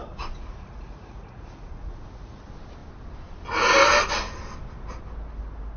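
A single sharp gasping breath about four seconds in, over a steady low rumble.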